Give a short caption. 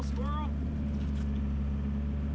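Excavator's diesel engine running steadily under load, heard from inside the cab, with hydraulics whining on and off as the boom works.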